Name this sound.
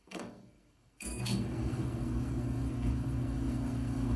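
clothes dryer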